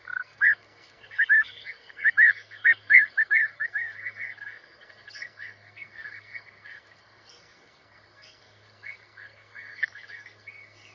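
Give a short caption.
European bee-eaters calling.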